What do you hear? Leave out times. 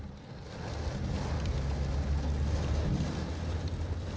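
Torrential rain beating on a moving vehicle, heard from inside the cabin, over the steady low rumble of the engine and tyres on the wet road.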